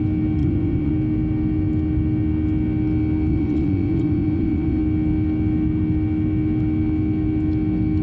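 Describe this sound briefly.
Jet airliner's engines and airflow heard inside the cabin during the climb after takeoff: a loud, steady rumble with a strong steady hum and a fainter high whine.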